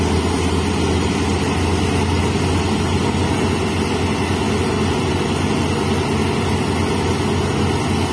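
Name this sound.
locomotive engine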